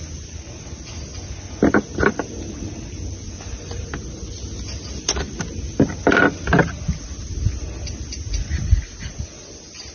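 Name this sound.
fish cleaning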